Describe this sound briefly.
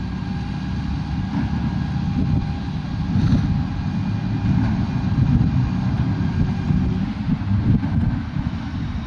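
Street traffic heard from high above: a truck and cars moving through an intersection, a steady low rumble with faint engine and tyre tones.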